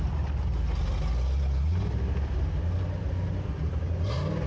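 Nissan Patrol GR Y61 4x4's engine running steadily. Its pitch steps up a little about two seconds in, then rises in a short rev near the end before dropping back.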